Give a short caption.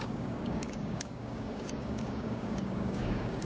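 Steady low mechanical hum in the background, with a few light clicks as the red air cap and tip holder are handled and fitted onto the front of an air-assisted airless spray gun.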